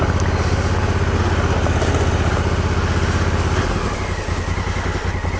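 Honda Africa Twin CRF1000L's parallel-twin engine running at low trail speed. About three and a half seconds in, the engine note drops lower and quieter.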